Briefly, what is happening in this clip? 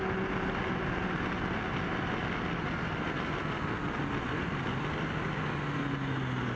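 Motorcycle engine heard from inside the helmet over steady wind noise, pulling up through the gears.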